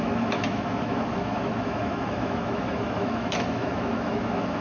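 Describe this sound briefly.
19 x 72 LeBlond engine lathe running under power, a steady hum from its geared headstock and leadscrew drive with the carriage feeding on the half nut. Sharp clicks and clunks come now and then as the apron levers are worked.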